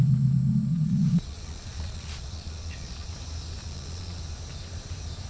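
A low, steady hum fades and cuts off suddenly a little under one and a half seconds in. Faint outdoor ambience with a few faint high ticks follows.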